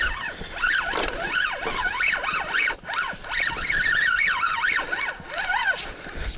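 Spinning reel cranked hard against a hooked fish. Its gear whine rises and falls in pitch with each turn of the handle, several times a second.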